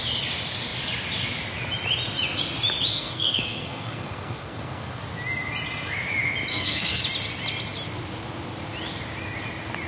forest after rain 210429 0075
Forest birds singing after rain in april.
ambient, nature, birdsong, bird, ambience, ambiance, spring